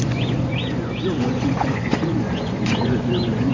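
A bird calling over and over, a run of about seven short rising-and-falling notes starting about half a second in, with a few sharp clicks among them.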